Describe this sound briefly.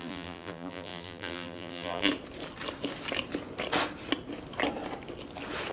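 Close-up eating sounds of a person chewing and biting naan and chicken, with irregular small crunches and mouth clicks, several loud ones scattered through.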